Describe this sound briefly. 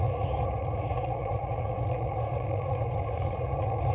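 Steady rumbling ride noise of a road bike climbing a rough, gravelly mountain road.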